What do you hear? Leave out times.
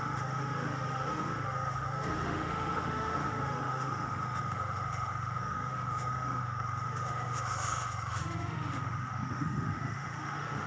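Yamaha motorcycle engine running steadily under way, with a constant high-pitched whine alongside it.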